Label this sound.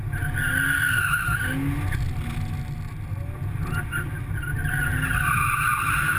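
car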